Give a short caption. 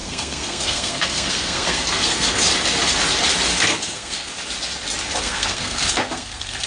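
Chopped pork and chicken sisig sizzling as it fries in pans on a gas stove: a steady frying hiss, with a few sharp clicks.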